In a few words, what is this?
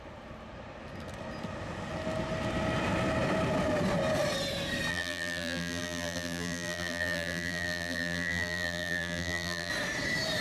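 train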